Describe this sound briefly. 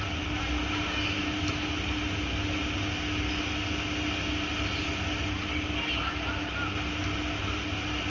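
Outdoor ambience around a volleyball rally: a steady low rumble and a constant hum, with faint distant shouts from the players and a couple of faint knocks.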